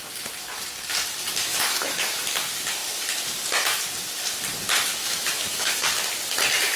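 Broccoli and ham sautéing in a stainless steel pan: a steady sizzle with scattered crackles.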